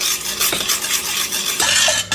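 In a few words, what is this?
saucepan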